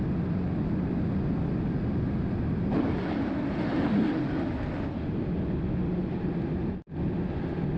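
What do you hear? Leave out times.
Volvo 140 excavator's diesel engine running steadily.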